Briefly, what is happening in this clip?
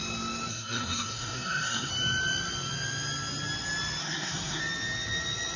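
Mazak PFH-5800 horizontal machining center spindle running up: a whine of several tones climbing slowly and steadily in pitch over a steady low hum.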